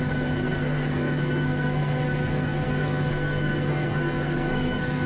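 Inside the cabin of a Boeing 737-800 jet airliner shortly before takeoff: a steady hum of engines and cabin air with a few constant tones, neither rising nor falling.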